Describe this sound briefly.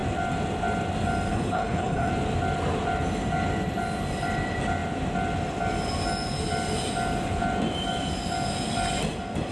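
A JR Kyushu 415-series electric train rolls slowly past over curved pointwork, its wheels clattering over rail joints with short high wheel squeals.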